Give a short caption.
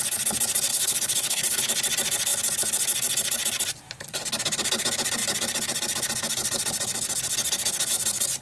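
Sandpaper rubbed by hand in quick back-and-forth strokes along a steel knife blade, sanding off rust.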